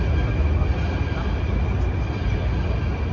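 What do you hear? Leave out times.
Moscow metro train noise at a station platform.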